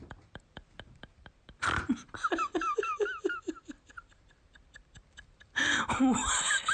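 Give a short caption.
A person laughing in bursts.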